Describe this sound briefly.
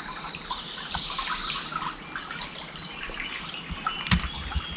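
Several songbirds singing in woodland, with faint water trickling under them.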